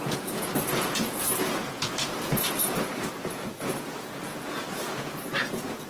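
Siberian husky puppies play fighting, with a run of short scuffles and small dog noises, busiest in the first half.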